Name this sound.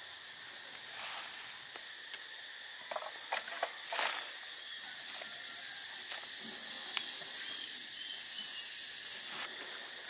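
insects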